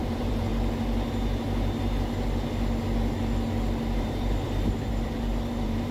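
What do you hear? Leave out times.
Small diesel engine of a trailer reefer unit, with a steady whine over it, being cranked after its fuel system was hand-primed following a cold-weather no-start.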